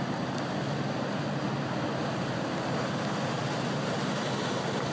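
Ocean surf breaking and washing against a rocky shoreline: a steady rushing noise that swells a little near the end.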